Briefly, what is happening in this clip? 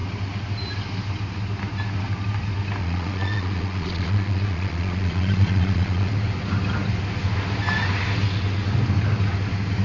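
1977 GMC pickup's engine running at a steady idle.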